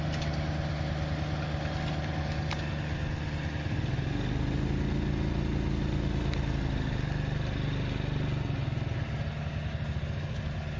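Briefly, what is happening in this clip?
New Holland tractor's diesel engine running steadily under load as it drives a rotary ditcher cutting a paddy-field bund, its pitch dipping and recovering a couple of times.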